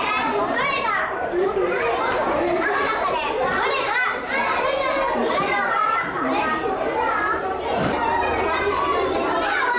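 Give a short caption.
Many children's voices chattering and calling out at once, with overlapping talk throughout.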